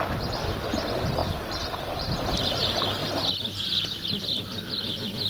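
Steady outdoor rumble at first, which cuts out about halfway through. Then a brood of domestic goslings peeping: many high, rapid, overlapping peeps.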